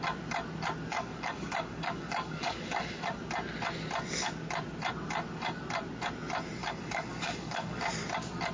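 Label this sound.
ticking clock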